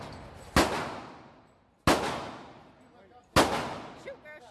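Four handgun shots about a second and a half apart, each a sharp crack followed by a long echo in the indoor range.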